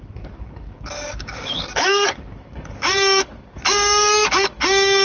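Pentax Espio 140M compact film camera's lens zoom motor whirring in several short stop-start runs, each a steady high-pitched whine; the first, about two seconds in, starts with a quick rise in pitch and is the loudest. A softer whirring noise comes about a second in.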